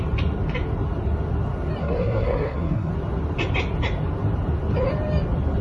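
A domestic cat meowing faintly: one drawn-out, wavering meow about one and a half seconds in and a shorter one near the end, with a few soft ticks in between.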